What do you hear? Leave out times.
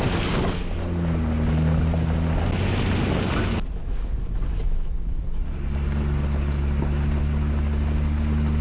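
Jeep Wrangler JL's engine running steadily under way on a dirt forest road.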